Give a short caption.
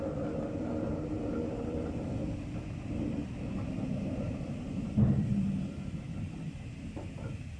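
R. Stephenson & Co. steam locomotive of 1861 moving slowly, with steam hissing and the rumble of its wheels on the rails.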